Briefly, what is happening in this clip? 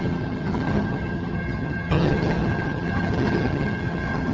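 Freight train of autorack cars rolling steadily through a road crossing: continuous rumble and clatter of wheels over the rails.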